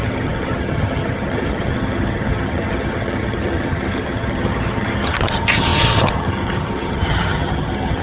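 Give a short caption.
Handling noise over a steady background hiss.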